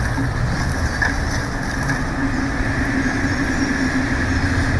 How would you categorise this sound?
Soundscapes > Nature